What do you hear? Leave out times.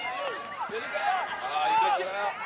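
Several voices calling and shouting over one another, with no clear words, from players and people on the sideline of a youth soccer game.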